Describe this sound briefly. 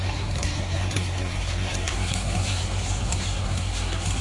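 Stick-welding arc crackling steadily as an electrode burns on steel, a dense run of tiny pops and sizzle with no break, over a steady low hum.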